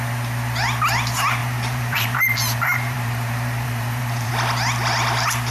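Cockatiel chirping: short, quick sweeping chirp notes in scattered clusters, a few about one to three seconds in and more near the end, over a steady low hum.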